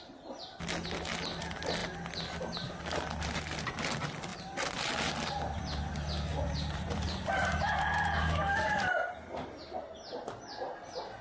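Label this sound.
chicken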